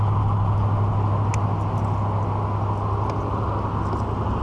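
Bow-mounted electric trolling motor running with a steady low hum, under a haze of wind and water noise.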